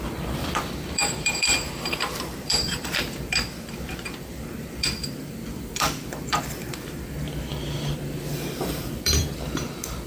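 Light metallic clicks and taps, about a dozen at irregular spacing, from hand tools working on the rocker arms and adjusting screws of a Cat 3126B/C7 diesel's valve train during a valve lash adjustment.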